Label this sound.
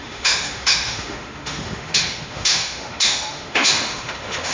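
construction clanking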